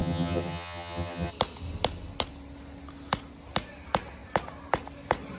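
About a dozen sharp, hard taps from a small wooden stick on a sand-casting mould with a plastic mask set in it, falling two or three a second with a short pause partway. They follow a muffled thudding in the first second, as the sand is handled.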